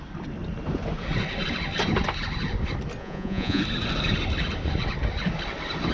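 Steady low rumble and wash on a small boat at sea, with a single sharp knock about two seconds in.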